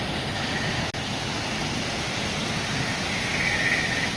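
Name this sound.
waterfall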